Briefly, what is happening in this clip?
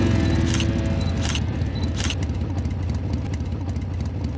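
Motorcycle engine running steadily on the road, a low hum with a couple of brief swells in pitch and a few short sharp noises.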